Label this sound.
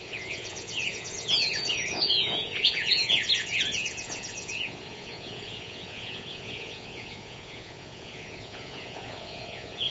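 bird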